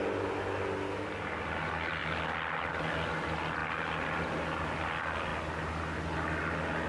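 Boeing 737-800's CFM56-7B turbofan engines running near idle as the airliner taxis slowly past, a steady low hum. A few brief swells of rushing noise come through between about two and five seconds in, the loudest about two seconds in.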